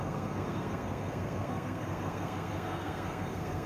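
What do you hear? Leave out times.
Steady, loud drone of a ship's engine room with its diesel machinery running: an even, dense rumble with no breaks or changes.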